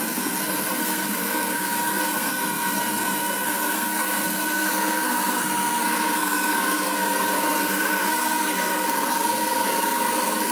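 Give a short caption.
Industrial thread rolling machine running steadily: an even mechanical hum with a constant high whine and no breaks.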